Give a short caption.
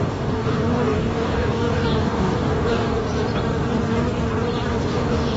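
Honeybees buzzing at the entrance of their hive: a steady hum of many wings as foragers land, crawl and take off.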